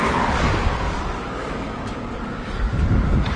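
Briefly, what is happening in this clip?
Road traffic passing: cars go by one after another, each swelling and fading.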